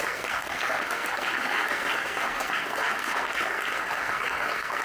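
Audience applauding: many people clapping steadily, starting right as the speech breaks off.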